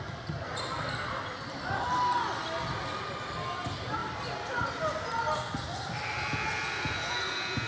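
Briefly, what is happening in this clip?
A basketball bouncing on a hardwood gym floor during play, with knocks and the voices of players and spectators in a large, echoing hall.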